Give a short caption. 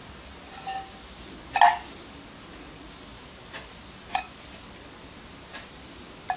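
Cooking utensils tapping, knocking and clinking against a stainless steel pan while a creamy chicken and chorizo sauce is stirred. Scattered sharp taps come first.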